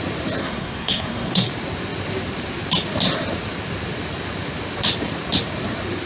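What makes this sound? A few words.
computer mouse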